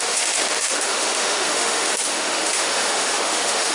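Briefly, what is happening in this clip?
Thin metal panels of a OneTigris Rocuboid folding stove clicking and clinking as they are slotted together, opened out and folded flat. The clicks come at irregular moments over a steady hiss of rain.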